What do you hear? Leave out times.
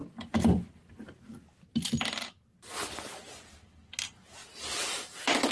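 Workshop handling sounds: a string of knocks, clicks and scrapes from tools and wood.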